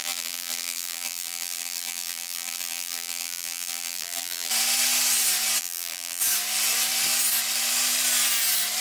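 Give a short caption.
Electric angle grinder with a sanding pad running steadily, a motor whine over the hiss of the abrasive rubbing on the knife's steel blade and wooden handle.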